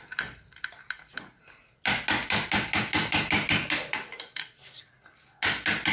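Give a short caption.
Quick runs of light metal-on-metal hammer taps on a tool wedged in a broken spark plug's stub in a Hero Splendor's cylinder head, about seven runs with short pauses between. Struck gently rather than hard so that the seized plug threads work loose.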